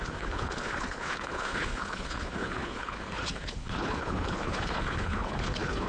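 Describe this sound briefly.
Mountain bike riding down a rough dirt downhill trail: wind buffeting the camera microphone over the rumble of tyres on dirt, with scattered knocks and rattles from the bike over bumps.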